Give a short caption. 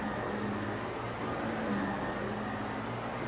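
Purple Shark upright vacuum cleaner running steadily while it is pushed back and forth over carpet: a constant motor drone with a low hum.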